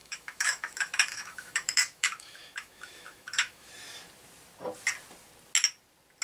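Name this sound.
glass bottles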